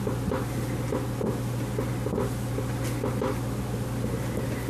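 Dry-erase marker drawing on a whiteboard: faint, irregular short strokes and small taps of the tip against the board, over a low steady hum.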